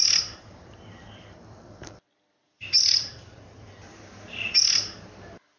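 Juvenile oriental magpie robin giving three short, high-pitched calls, spaced about two seconds apart.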